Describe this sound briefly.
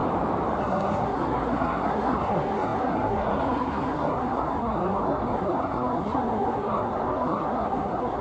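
Steady, even roar of a Boeing 737-800's CFM56 turbofan engines as the airliner comes in to land, mixed with street traffic.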